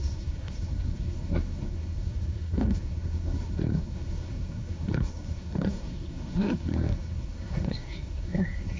During the open day at Brazier's Park, we discovered they are raising some pigs there in an orchard. The pigs were wonderful company, and so we hung out with them for a little while, listening to their small grunts and munching sounds, and the noises of folk passing by and remarking on the pigs. Very simple recording just made by leaving my EDIROL R-09 on the floor beside the field with the pigs in it.
United Kingdom, European Union, 6 May 2013, 13:30